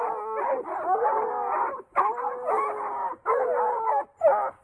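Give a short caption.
A pack of Redtick and Bluetick coonhounds baying at a raccoon caged in a wire live trap, with several voices overlapping in long bawling calls broken by brief gaps.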